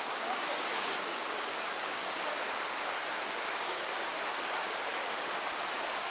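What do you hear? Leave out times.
Steady, even rushing hiss that does not change.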